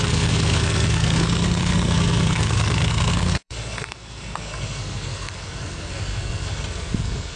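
Classic Range Rover's engine running loud and steady as it drives through mud, cut off abruptly a little after three seconds in. Then a Land Rover Discovery's engine is heard much more quietly from further off, with a few light clicks.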